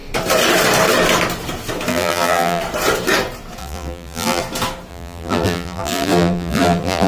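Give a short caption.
Steel cookware clanking and clattering: a steel pot, its large steel lid and the serving spoons on it knocked and scraped together as they are handled and lifted away, in repeated spells of clatter with sharp knocks.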